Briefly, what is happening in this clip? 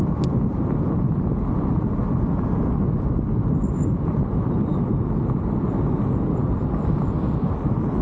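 Steady wind and road noise on the microphone of a moving e-bike.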